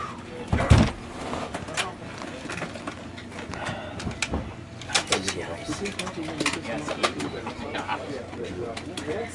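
A metal emergency exit hatch being lifted out of an aircraft's fuselage and set against the cabin wall: a heavy clunk about half a second in, then scattered knocks and clicks of metal as it is handled, with voices in the background.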